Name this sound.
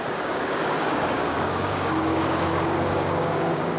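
propeller airplane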